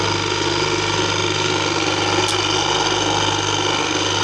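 Washing machine motor running steadily with an even electrical hum, set by the selector to turn in one direction only.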